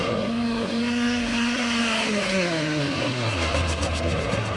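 Dodge Ram's Cummins diesel engine running hard under load while pulling the sled, holding a steady pitch for about two seconds, then its revs dropping steeply and staying low near the end.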